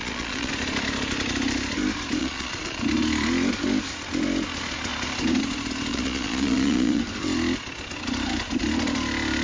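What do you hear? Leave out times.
Motorcycle engine running continuously, its revs rising and falling again and again, with rattling clatter over it.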